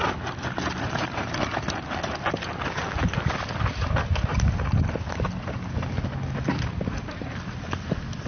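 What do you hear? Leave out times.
A horse loping on hard, dry arena dirt.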